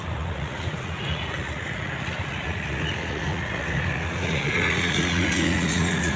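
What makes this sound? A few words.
vehicle engine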